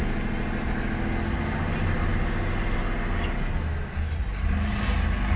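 JCB Fastrac 155 tractor's diesel engine running under load while towing a loaded trailer, heard from inside the cab. The engine note changes about four seconds in.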